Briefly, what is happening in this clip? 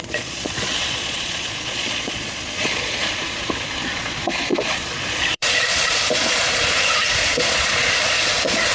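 Sliced mushrooms sizzling as they are stir-fried in a black wok over a wood fire.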